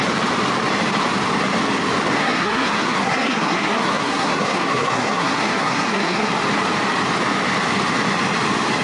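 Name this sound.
train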